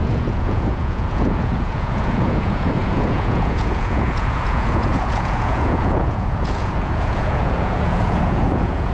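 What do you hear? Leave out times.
Steady rush of wind and tyre noise on a GoPro's microphone while cycling, heaviest in the low end, with a few light clicks.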